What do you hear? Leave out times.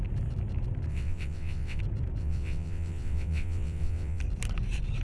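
Car cabin noise while driving on a snowy highway: a steady low rumble of engine and tyres.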